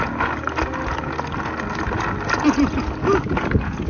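Seawater sloshing and trickling in a plastic bucket of live lightning whelks as the bucket is tilted by hand, over a steady low rumble.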